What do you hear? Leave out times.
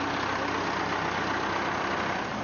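Vintage tractor engines running loudly. A steady engine note in the first part gives way to engines revving up and down.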